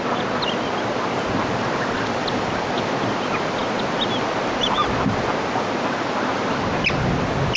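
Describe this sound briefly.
Geese and ducks calling.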